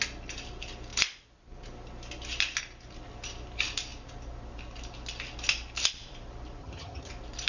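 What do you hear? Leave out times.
Plastic Transformers One-Step Drift figure flipped open and shut like a butterfly knife.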